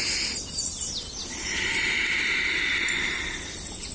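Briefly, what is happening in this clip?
A woman taking three slow, deep conscious breaths.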